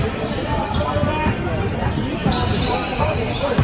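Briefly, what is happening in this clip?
Basketball game in a gym: a ball bouncing on a hardwood court, short high sneaker squeaks and players and spectators calling out, all echoing in the large hall.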